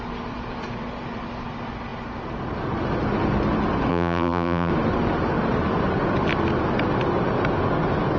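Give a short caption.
A tow truck's engine runs steadily.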